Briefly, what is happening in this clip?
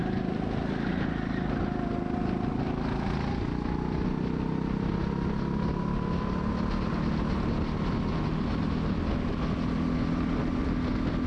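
Onboard sound of a Honda-powered racing kart's engine running on track, its pitch slowly rising and falling with speed, under steady wind noise on the microphone.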